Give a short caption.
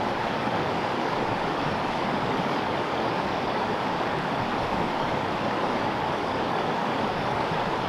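Small freestone mountain stream running, a steady, even rush of water with no change in level.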